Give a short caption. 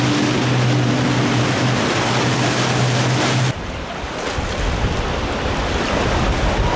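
Boat engines running with a steady low drone over the rush of water and wind.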